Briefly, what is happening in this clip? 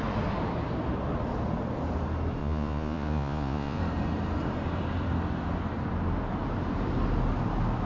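Road traffic on a busy city street: a steady rumble of cars passing, rising and easing as they go by.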